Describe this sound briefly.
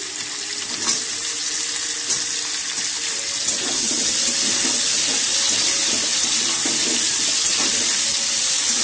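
Potato and vegetable pieces frying in hot oil in a wok.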